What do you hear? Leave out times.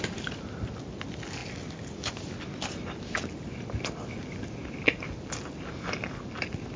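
Close-miked eating of breaded fried food (tonkatsu and fried shrimp).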